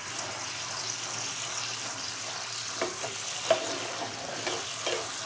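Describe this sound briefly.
Ketchup sauce with tempered mustard seeds sizzling and bubbling in a nonstick frying pan over a high flame, with a steady hiss.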